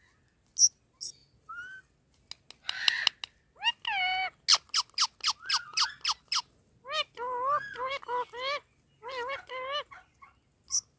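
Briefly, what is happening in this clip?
Indian ringneck parakeet calling.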